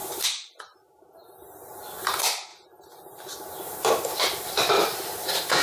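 Sharp wooden clicks and knocks of a laser-cut plywood box being handled: one click, another about two seconds later, then a quick run of knocks, ending with the loudest knock as the box is set down on a wooden tabletop.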